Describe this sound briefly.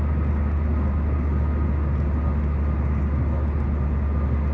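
Steady in-cabin road noise of a car cruising on a freeway: a low drone from the engine and tyres.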